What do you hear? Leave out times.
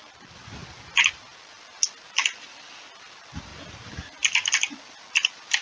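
Typing on a computer keyboard: faint, irregular keystrokes in short runs with pauses between them.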